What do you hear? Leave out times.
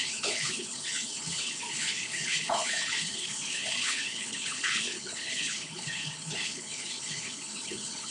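Shredded chicken sizzling in a nonstick frying pan while a spatula stirs it, with scattered light scrapes and clicks of the spatula against the pan.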